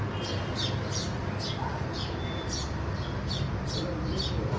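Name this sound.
sparrow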